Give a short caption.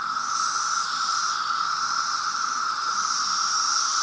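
Massed chorus of periodical cicadas: a steady droning buzz.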